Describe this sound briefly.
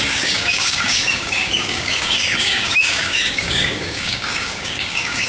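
A flock of young Khaki Campbell ducks peeping and chattering at once, many short high calls overlapping without a break while they feed.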